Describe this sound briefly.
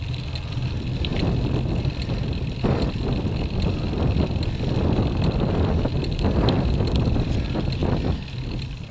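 A single-decker bus passing close by.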